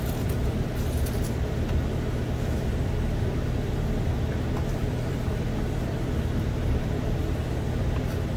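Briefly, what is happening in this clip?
A steady low hum of room noise, with a few faint clicks and rubbing as a rugged rubber case is pressed onto the edges of a tablet.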